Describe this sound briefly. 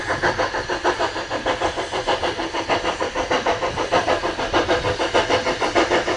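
Andrew Barclay steam saddle tank locomotive chuffing as it works a train towards the listener, a rapid, even beat of exhaust that grows gradually louder as it approaches.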